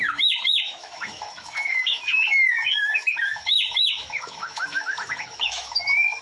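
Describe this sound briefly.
Female white-rumped shama calling to a male.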